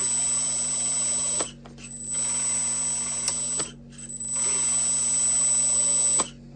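Electric hydraulic pump of a 1/14 scale hydraulic tracked skid-steer loader running in three spells of about two seconds each, with a high whine, as the grapple cylinders are worked. The pump is mixed to the equipment channel so it runs only while the stick is moved, and it is set to 40–50% speed.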